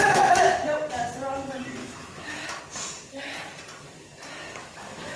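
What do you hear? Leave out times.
Gloved punches landing on a hanging heavy bag in quick combinations.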